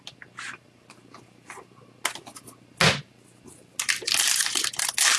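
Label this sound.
card pack wrapper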